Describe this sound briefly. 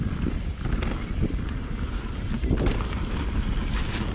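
A 2020 Rocky Mountain Instinct BC full-suspension mountain bike ridden downhill at speed: wind rushing over the camera microphone, tyres rumbling on the trail, and the bike rattling. There are sharp knocks from hits on roots and rocks.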